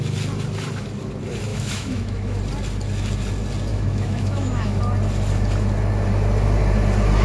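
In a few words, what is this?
vehicle engine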